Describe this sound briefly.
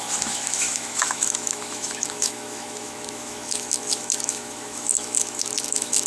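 Sugar glider chewing a mealworm.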